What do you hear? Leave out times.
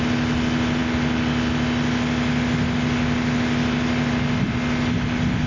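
Terex T560 truck crane's diesel engine running steadily, powering the hydraulics as the boom is lowered, with a strong steady hum.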